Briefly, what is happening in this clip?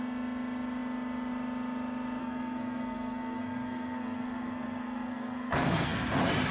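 CNC rebar bending machine running.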